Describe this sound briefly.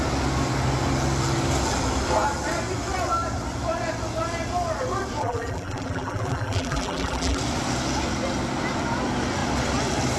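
Diesel engines of several large combine harvesters running steadily together.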